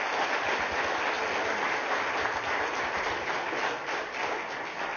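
Audience applauding, many people clapping at once in a dense, steady patter.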